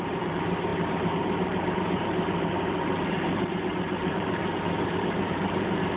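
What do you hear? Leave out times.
Crane engine running steadily: a constant, unchanging drone with a few steady tones in it.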